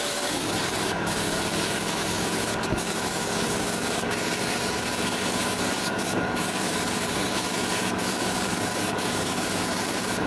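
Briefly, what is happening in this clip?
Abrasive blast cabinet.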